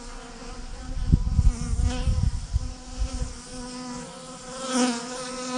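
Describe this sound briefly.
Bees buzzing as they fly close around a large swarm cluster hanging on a branch.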